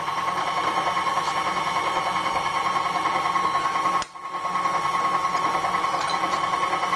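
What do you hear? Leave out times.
An electric power tool's motor spins up with a quick rising whine.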